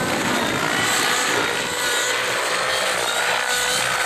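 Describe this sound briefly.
Next-D Rave ENV 90 nitro RC helicopter's two-stroke glow engine running at high revs in 3D aerobatic flight, its pitch rising and falling with the manoeuvres.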